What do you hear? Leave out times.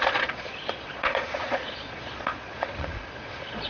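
Hard plastic parts of a fuel pump module clicking and knocking as they are handled and fitted together by hand.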